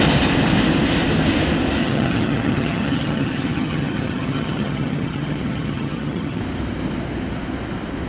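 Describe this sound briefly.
Freight train passing through at speed on the main line.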